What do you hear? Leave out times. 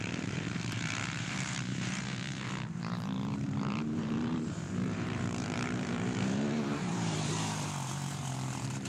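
Quad bike engines revving as two quads race, their pitch rising and falling with throttle and gear changes.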